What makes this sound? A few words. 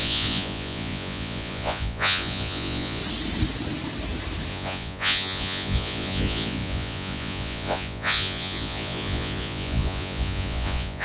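spray gun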